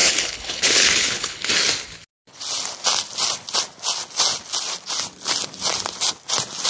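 Footsteps crunching through dry fallen leaves, a steady run of crackling steps at walking pace, with a brief cut to silence about two seconds in.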